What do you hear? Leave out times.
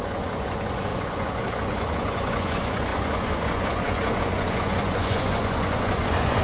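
Classic Scania trucks' diesel engines running as the trucks drive slowly past one after another, with several short hisses of air brakes.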